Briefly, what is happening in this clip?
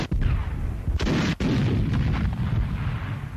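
Gunfire on a newsreel soundtrack.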